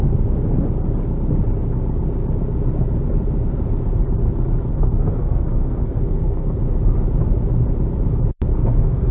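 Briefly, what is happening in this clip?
Inside the cabin of a VW Golf Mk4 with a 1.9 TDI four-cylinder turbodiesel: a steady low rumble of the engine and the car moving over a rough dirt track.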